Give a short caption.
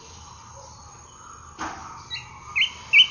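Young chick peeping in quick runs of short, high peeps.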